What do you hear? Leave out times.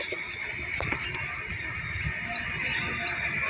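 Birds chirping and calling.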